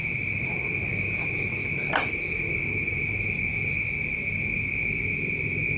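Steady high-pitched trilling of insects, with a single sharp click about two seconds in.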